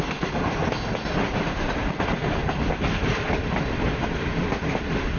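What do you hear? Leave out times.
Passenger train coach running at speed, heard from on board: its wheels clatter over the rail joints with irregular clacks above a steady rushing noise.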